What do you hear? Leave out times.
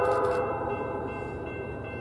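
Norfolk Southern freight locomotive's air horn blowing as the train approaches.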